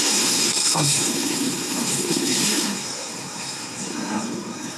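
Water sloshing and splashing in an aluminium pot as a metal ladle stirs freshly added water into curry paste, with a sharp metal clink of the ladle against the pot about a second in. The splashing dies down about three seconds in, leaving only faint scrapes and knocks of the ladle.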